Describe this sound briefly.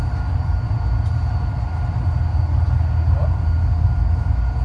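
Passenger train running at steady speed, heard from inside the cabin: an even low rumble of wheels on track with a few steady whining tones above it.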